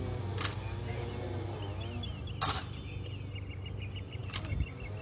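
Three sharp slaps of a drill team's hands striking their rifles in unison during silent rifle drill, about two seconds apart, the middle one loudest. Birds chirp faintly underneath.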